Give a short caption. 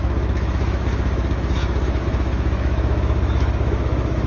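Tractor engine running a tractor-mounted wood chipper, a steady low hum.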